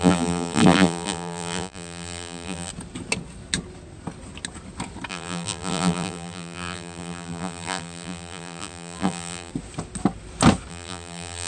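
Handling of a small rusty DC motor and pliers: scattered clicks and knocks of metal and plastic, with two louder knocks about half a second in and near ten seconds in, and a brief soft hiss near the end.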